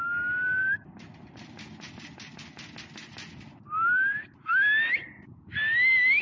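A person whistling to get attention: four loud rising whistles, the first long, then three shorter ones close together in the second half. Between the first whistle and the rest, a quick run of sharp metallic rattles, about four a second, from the steel scissor gate across the dock door being shaken.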